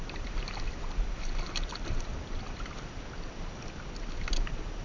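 Water slapping and splashing against the side of a kayak as a hooked whiting is brought up at the surface, over a steady low rumble, with several short sharp splashes.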